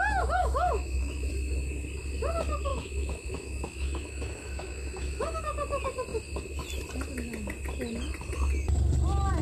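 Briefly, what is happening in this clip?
Chickens calling: high, short peeps from chicks and lower calls from hens.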